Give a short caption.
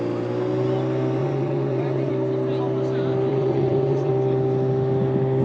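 Outboard motor of a small inflatable boat towing a ringo tube, running steadily.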